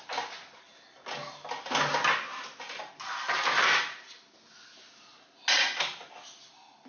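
Handling noise from a Tefal contact grill: four bursts of clattering and rattling as its hinged lid is lifted open and then lowered shut, the last a sharp clack about five and a half seconds in.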